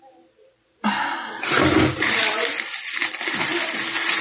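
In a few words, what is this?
plastic packaging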